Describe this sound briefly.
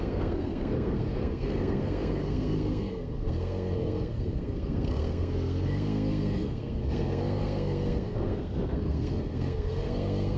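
Yamaha Grizzly 700 quad's single-cylinder four-stroke engine running under way, its pitch rising and falling over and over as the throttle is opened and eased off.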